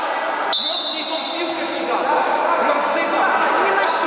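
Echoing hall noise at a youth futsal match: many voices calling and shouting, with the ball thudding on the hard court floor. About a second in, a high steady tone starts and fades out over about two seconds.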